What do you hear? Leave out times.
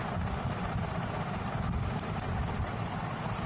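A small DC motor spinning a homemade mini fan's plastic blades, with the airflow blowing on the microphone as a steady, mostly low rushing noise.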